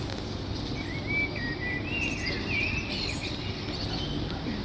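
Steady outdoor background noise, with a faint run of high, warbling chirps starting about a second in and lasting about two seconds.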